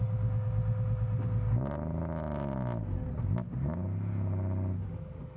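Diesel engine of a loaded six-wheel dump truck revving hard with a very loud exhaust as it tries to climb out of a laterite pit. Its pitch sags and climbs back twice in the middle, then drops off near the end.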